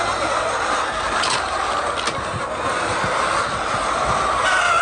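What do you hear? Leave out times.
A flock of chickens calling and clucking together in a dense, steady chorus.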